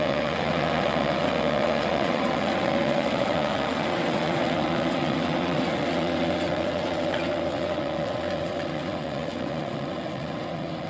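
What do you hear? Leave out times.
New Holland T9.450 four-wheel-drive tractor's diesel engine running steadily as it pulls an anhydrous ammonia side-dressing toolbar across a field, fading gradually as the tractor moves away.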